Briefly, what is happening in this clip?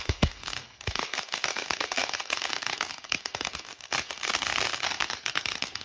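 Ground fountain firework burning on pavement.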